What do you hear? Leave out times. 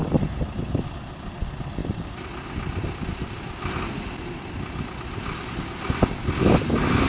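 Minibus engine revving unevenly as the bus is driven off soft, wet grass where it was stuck.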